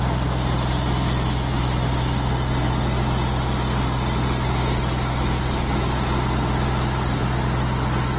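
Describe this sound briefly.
Diesel tractor engines running steadily in three edited stretches. First the HMT 4522 tractor's diesel engine runs with the loaded mud trolley hitched.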